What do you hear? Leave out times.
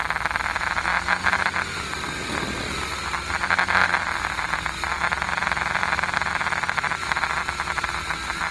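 Motor and propeller of a small radio-controlled aircraft, heard through its onboard camera: a steady whine whose pitch rises and falls as the throttle changes, with wind rushing over the microphone in gusts.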